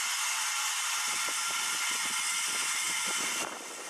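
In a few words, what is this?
hose water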